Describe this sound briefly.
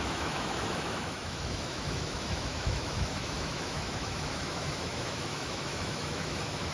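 Small mountain creek rushing steadily over rocks and down a short cascade into a pool, an even, unbroken water noise.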